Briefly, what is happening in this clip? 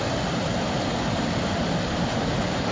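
Small waterfalls and rapids rushing over rocks: a loud, steady wash of water.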